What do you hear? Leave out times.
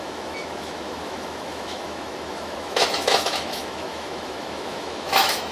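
Inside a Mercedes-Benz Citaro diesel city bus standing at a stop.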